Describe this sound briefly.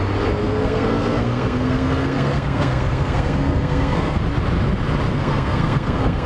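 Honda CBR600F4i's inline-four engine revving up under hard acceleration.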